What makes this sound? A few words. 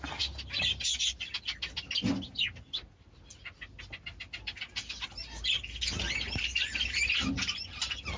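finch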